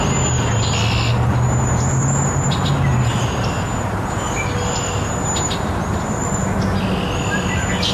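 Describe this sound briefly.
Cedar waxwings giving their thin, high-pitched trilled calls over and over.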